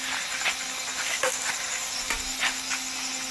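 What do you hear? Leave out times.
Badminton rackets striking a shuttlecock back and forth in a rally.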